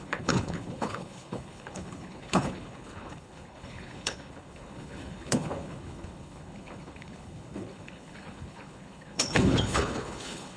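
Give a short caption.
Kayak knocking and scraping against a sailboat's deck and fittings as it is handled: a string of irregular bumps and rubs.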